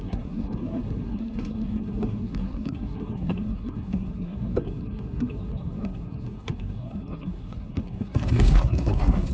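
Car driving on a wet road in heavy rain, heard from inside the cabin: a steady rumble of road and engine with light scattered ticks. About eight seconds in, a louder burst of rumble and hiss lasts about a second and a half.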